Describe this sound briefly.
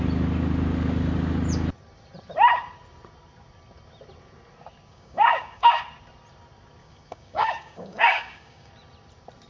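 Scattered duck quacks, each short, with quiet between them.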